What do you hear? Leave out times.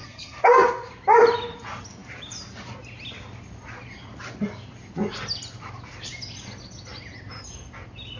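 Dogs play-wrestling, with loud, short barks.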